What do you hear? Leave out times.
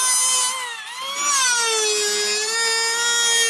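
Handheld electric planer running across end-grain stump wood.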